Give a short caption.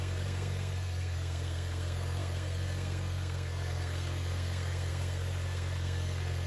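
Straight-piped Farmall Super M tractor's four-cylinder engine running steadily under load, driving a sawmill whose blade is cutting a board from a log.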